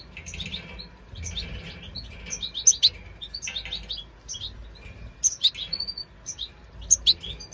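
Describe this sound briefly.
European goldfinches of the large Major form chirping.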